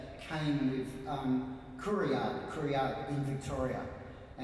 neoscenes: Talking Blak - Tony Birch